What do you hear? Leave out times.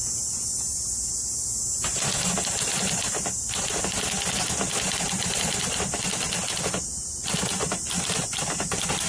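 1960 Olympia SM-4 manual typewriter being typed on in quick runs of keystrokes.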